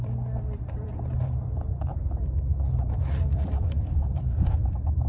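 Low, steady rumble of a car's engine and tyres heard from inside the cabin while riding, with faint scattered clicks and rattles.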